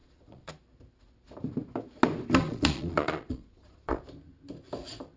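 White PVC plastic pipe and fittings handled and worked together by gloved hands: irregular plastic knocks and clicks, with a busier stretch of rubbing and knocking in the middle.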